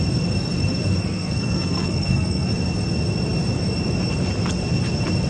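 Steady high-pitched insect drone, two even whining tones held without a break, with a few faint ticks.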